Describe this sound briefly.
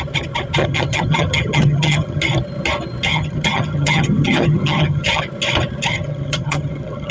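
A bench drill press runs with its bit cutting into a small steel rifle ejector part, a continuous grinding whir with a steady high tone.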